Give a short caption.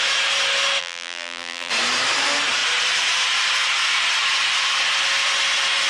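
Biscuit joiner running continuously with a loud steady whirr.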